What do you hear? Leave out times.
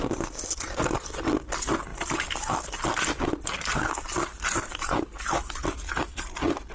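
Hard ice cubes being bitten and chewed close to the microphone.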